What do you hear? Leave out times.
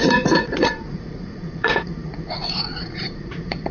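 Metal spoon clinking against a glass spice jar.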